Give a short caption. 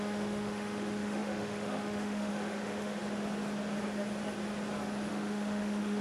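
Large fans running steadily, with an even rushing noise over one steady low hum.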